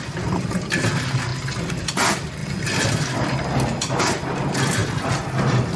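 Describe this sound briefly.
ATM-320C automatic vertical packing machine running on popcorn.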